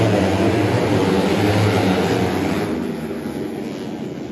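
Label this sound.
motorcycle race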